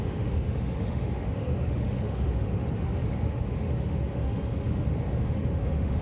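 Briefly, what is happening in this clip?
Scania V8 truck engine running at low road speed, a steady low drone heard from the cab.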